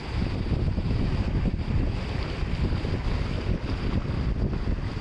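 Fast-flowing muddy floodwater rushing, with heavy wind buffeting on the microphone.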